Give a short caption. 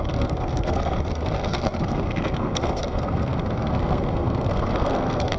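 Devinci Wilson downhill mountain bike riding fast down a rocky dirt trail: tyres crunching over gravel and stones, with many sharp rattles from the bike and wind rushing over the microphone.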